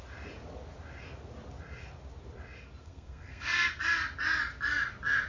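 A duck quacking: faint quacks about once a second at first, then a rapid run of about six louder quacks near the end. A steady low rumble lies underneath.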